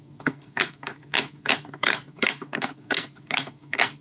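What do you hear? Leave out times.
Silicone pop-it fidget toys' bubbles pressed one after another.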